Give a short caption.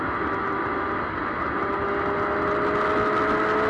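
Triumph Street Triple 765's inline three-cylinder engine accelerating hard through the gears.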